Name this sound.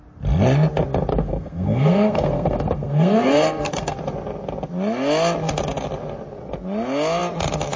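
car exhaust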